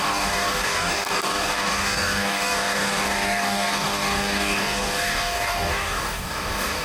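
A steady electric buzz with a hum under it, from an unseen running machine. Two light clicks about one and a half seconds in.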